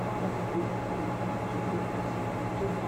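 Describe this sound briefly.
Steady background hum and hiss of running equipment, with a few constant low hum tones underneath and no change throughout.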